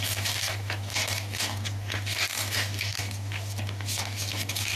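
Polymer banknotes and a plastic binder pocket crinkling and rustling as notes are handled and slid in: a string of sharp little crinkles and clicks, with a longer rustle about two and a half seconds in, over a steady low hum.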